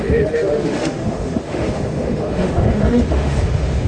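Indistinct voices mixed with the uneven shuffling and scuffing of many feet on the street, as a team of costaleros walks in step under a heavy float.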